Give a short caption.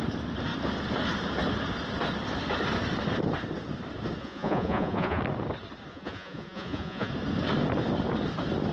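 Pakistan Railways express passenger coaches rolling on the track, heard from outside an open coach window, the wheels clattering over rail joints and points.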